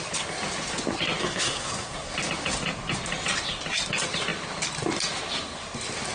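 Metal ice cream scoop working: rinsed in a cup of water, then scraping through vanilla ice cream in a plastic tub and releasing the balls onto a plate, giving a string of short clicks and scrapes. The loudest click comes about five seconds in.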